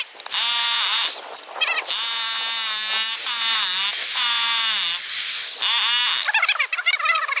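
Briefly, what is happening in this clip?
Hilti electric rotary hammer drilling an anchor hole into concrete. It comes in several short trigger bursts, each spinning up with a rising whine.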